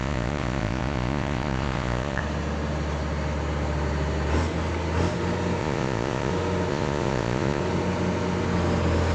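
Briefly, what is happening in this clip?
John Deere 4755 tractor's six-cylinder turbo diesel running steadily under load, pulling a mounted plough through soil.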